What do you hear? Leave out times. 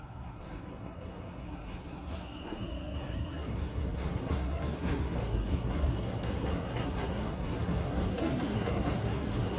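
R160 subway train pulling out and accelerating.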